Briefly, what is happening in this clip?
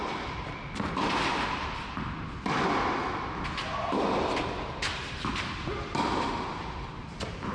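Tennis ball struck back and forth with rackets in a baseline rally on a clay court.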